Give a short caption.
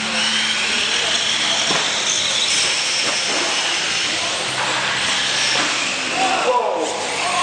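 Radio-controlled off-road cars racing on a dirt track, their motors whining in a high pitch that rises and falls with throttle, over the chatter of voices in a large hall.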